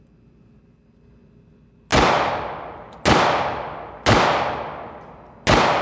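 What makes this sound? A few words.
pistol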